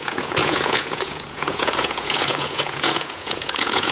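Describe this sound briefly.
Gift-wrapping paper crinkling and tearing as a present is unwrapped by hand, a dense run of irregular crackles.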